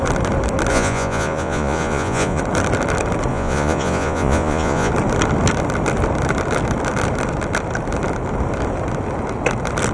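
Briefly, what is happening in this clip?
Steady wind and tyre-on-road noise from an electric bike riding fast over a rough paved road, with frequent small knocks and rattles from road vibration and a faint whine that drifts slowly in pitch.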